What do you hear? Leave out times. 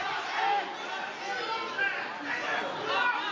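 Many voices of spectators and coaches calling out and talking over one another in a gymnasium, steady throughout.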